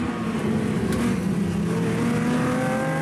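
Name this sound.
race car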